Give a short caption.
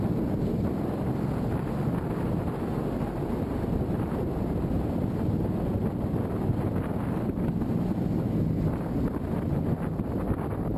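Wind noise rushing over the microphone, with a Ducati Multistrada's V-twin engine running underneath at low speed. The noise is steady and loud.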